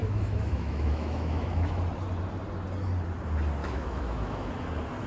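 City street traffic noise: a steady low rumble of passing vehicles.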